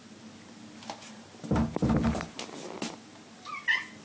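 A domestic cat gives a short meow near the end. About two seconds in there is a brief thump and rustle of movement, with a few light clicks around it.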